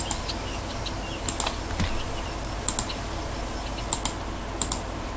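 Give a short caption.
Scattered light clicks of a computer mouse, about a dozen at irregular spacing, as edges are picked one by one in a CAD program, over a steady low electrical hum.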